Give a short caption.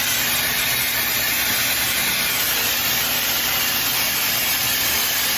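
Salon nano-mist steamer hissing steadily as it sprays fine mist into a shampoo bowl over the hair, a treatment given before dyeing.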